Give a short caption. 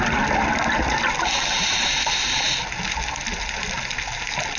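Scuba diver breathing through a regulator underwater.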